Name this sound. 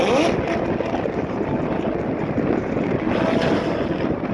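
car engine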